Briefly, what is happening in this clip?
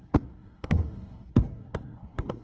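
Aerial fireworks going off.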